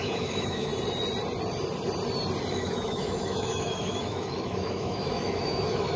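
Large circular table saw running, its blade cutting wooden boards as they are fed through. A continuous machine noise with a thin high whine that wavers up and down.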